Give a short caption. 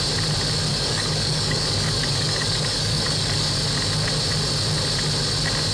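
Microlight aircraft's engine and propeller running steadily at constant power, a loud low drone with a steady high-pitched whine over it and no change in pitch or level.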